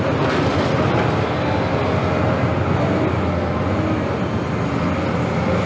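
Caterpillar 329E excavator running steadily, its diesel engine and hydraulics working under load as the demolition grapple pulls at the building. Near the end there is one louder crash of falling debris.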